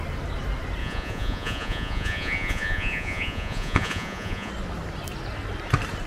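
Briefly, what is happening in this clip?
Outdoor ambience: a steady low rumble of background noise.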